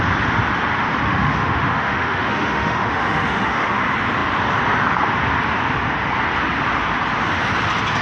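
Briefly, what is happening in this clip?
Road traffic passing close by: a steady rush of car engines and tyres on the road surface.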